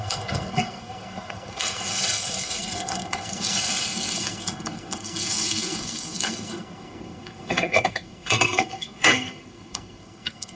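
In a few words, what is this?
whisk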